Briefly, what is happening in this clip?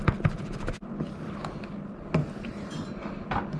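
Wooden spoon stirring and scraping a simmering mushroom gravy in a frying pan, with frequent sharp taps of the spoon against the pan.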